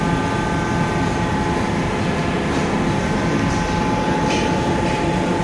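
Steady air-conditioning hum in a restaurant dining room, with a faint constant high tone running through it.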